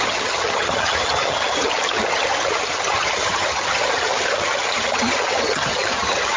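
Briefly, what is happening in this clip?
Steady rain falling: a constant hiss with many small drip taps.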